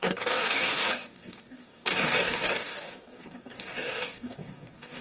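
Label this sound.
hoe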